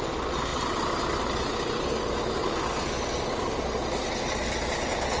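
Diesel engine of a ZSSK class 812 railcar idling steadily while the railcar stands with its doors open.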